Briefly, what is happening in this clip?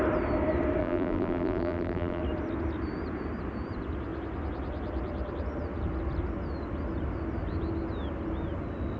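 Airbus A320neo's Pratt & Whitney PW1100G geared turbofan engines running as the airliner moves along the ground.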